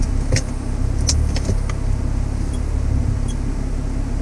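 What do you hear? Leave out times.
Car driving: a steady low rumble of engine and road noise.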